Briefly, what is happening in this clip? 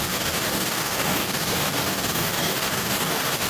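Creek water rushing steadily over small rock ledges in a shallow cascade.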